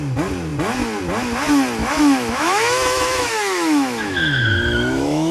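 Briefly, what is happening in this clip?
Racing-car engines revving hard, their pitch climbing and dropping again and again.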